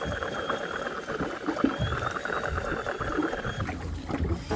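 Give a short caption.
A small boat at sea: water knocking against the hull, wind and handling of the rod and reel.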